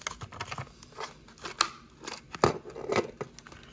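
Plastic blister packaging of a Hot Wheels car being pulled and snipped open by hand: an irregular run of sharp crackles and clicks, loudest about two and a half seconds in.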